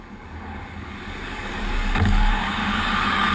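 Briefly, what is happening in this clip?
Airflow rushing over the canopy of an MDM-1 Fox aerobatic glider, heard from inside the cockpit.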